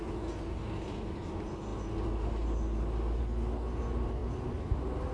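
City bus running, heard from inside the cabin: a steady low engine and road rumble as it drives through a turn, with a short knock about four and a half seconds in.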